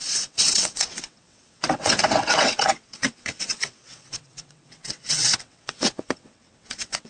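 A trading card handled in the fingers: an irregular run of short rustles, scrapes and clicks of card stock, in clusters with brief gaps.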